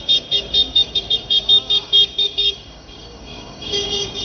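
Horn on a passing tractor beeping in quick pulses, about five a second, for nearly three seconds, then sounding again briefly near the end, over a low engine rumble.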